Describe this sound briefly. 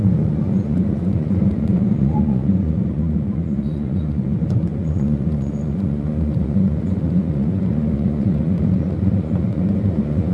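Steady rumble of a vehicle's engine and tyres, heard from on board while it drives along in traffic.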